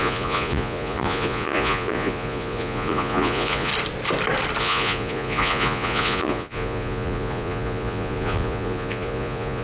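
Metal tongs clicking, knocking and scraping against a foil-lined metal baking sheet as broiled ribs are turned over: a string of sharp irregular clicks for about six seconds. After that only a steady low hum remains.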